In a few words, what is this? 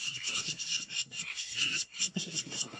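animal calls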